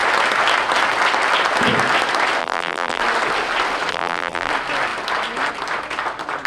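Large audience applauding, a dense, even clatter of many hands clapping that thins out near the end.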